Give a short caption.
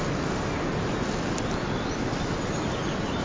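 Forest ambience: a steady hiss of background noise with small birds chirping and tweeting here and there.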